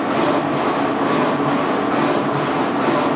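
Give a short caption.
Focus Alpha-Jet A2 UV flatbed printer running a print on a mug in its rotary jig: a steady mechanical whir of the carriage and motors, with a low hum and a fainter higher whine.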